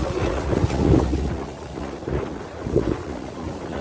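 Wind buffeting the microphone, a low rumble that rises and falls.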